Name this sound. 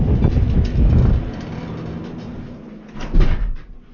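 door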